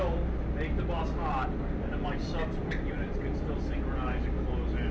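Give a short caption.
Steady low drone of paralleled generator sets running, under overlapping voices.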